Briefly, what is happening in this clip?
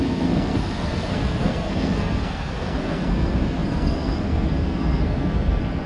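PKP EN57 electric multiple unit pulling into the platform and slowing to a stop.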